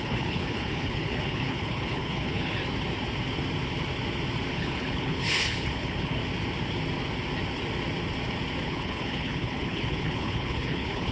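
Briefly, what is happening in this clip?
Fire engine running in a steady drone.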